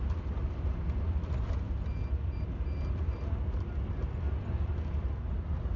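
Heavy bus running at road speed, heard from inside the cabin as a steady low rumble of engine and road noise. A horn note fades out in the first moment, and a loud horn blast starts near the end.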